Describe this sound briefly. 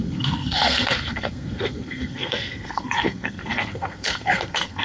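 A person biting into and chewing a crisp apple: a run of short, sharp crunches.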